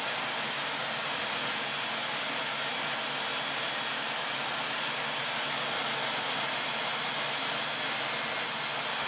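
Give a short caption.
Two-stage plastic recycling extruder line running: an even machine noise with a thin, steady high whine on top.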